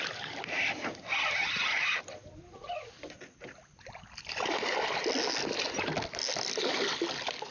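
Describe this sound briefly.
Water splashing and sloshing around a small fishing skiff, with scattered knocks and clicks.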